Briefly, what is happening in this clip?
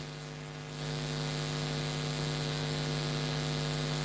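Public-address system hum and hiss: a steady electrical buzz.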